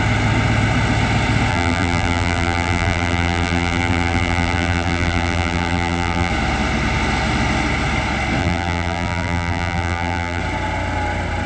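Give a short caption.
Massey Ferguson 385 tractor's four-cylinder diesel running steadily under load, driving a PTO-powered wheat straw reaper that chops stubble and blows it into a trailer.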